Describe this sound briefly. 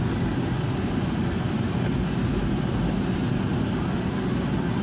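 Vehicle engine and road noise heard from inside the cabin as it moves slowly: a steady low rumble.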